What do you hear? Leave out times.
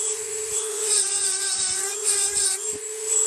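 Handheld rotary tool running at a steady high whine, its chainsaw-sharpening grinding stone grinding out the exhaust port of a two-stroke engine cylinder. The grinding sound on the metal comes and goes over the steady motor note, with a few short knocks.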